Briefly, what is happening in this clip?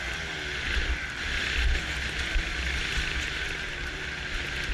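Suzuki RM250 two-stroke motocross engine revving hard and falling back again and again as the bike is ridden flat out over a rough track, heard over heavy wind rush on the bike-mounted microphone.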